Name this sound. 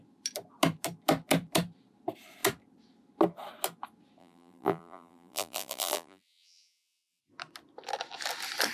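magnetic balls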